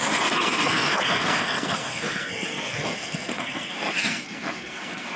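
Lit fuse of a chain of mortar ball shells hissing and sparking, loudest right after lighting and fading over the next few seconds, with a brief louder burst of hiss about four seconds in.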